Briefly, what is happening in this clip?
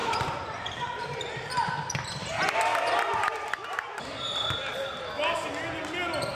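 Live basketball game sound in a large gym: the ball dribbling and bouncing on the hardwood court, sharp impacts, and indistinct shouting from players and people courtside.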